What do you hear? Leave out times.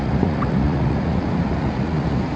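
Shallow surf breaking and washing in around the legs of a wader standing in it, a steady hiss of moving water.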